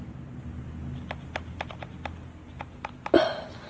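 Light clicks from a plastic toy blaster being handled, about eight in a second and a half, then a short louder burst near the end.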